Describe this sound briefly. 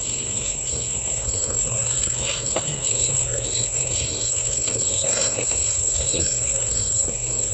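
A continuous high-pitched insect trill over a weedy pond edge.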